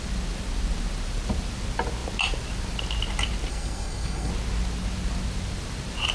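Sharp plastic clicks from handling a Parkside cordless LED work light as its light bar is folded and turned on the hinged head. There is one loud click about two seconds in, a few fainter ones just after, and a short cluster of clicks near the end.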